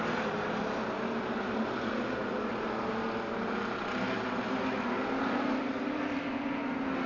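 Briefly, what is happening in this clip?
A pack of street stock race cars racing on a dirt speedway oval, several engines running hard at once in a steady, overlapping drone, their pitch rising and falling as the cars pass.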